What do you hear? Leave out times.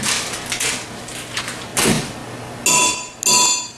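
A metal spoon scraping and knocking against a glass measuring cup as butter is packed into it, in irregular strokes.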